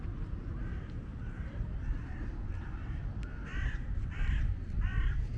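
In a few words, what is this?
crow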